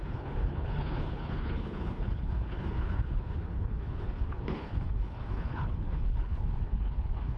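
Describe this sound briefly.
Wind buffeting the microphone with a heavy low rumble, over a British Army Land Rover Defender's diesel engine running as it drives along a gravel track.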